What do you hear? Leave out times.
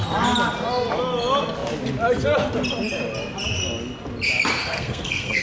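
Badminton play echoing in a large gym hall: repeated sharp racket hits on a shuttlecock and footfalls on the wooden court, over a steady background of many voices.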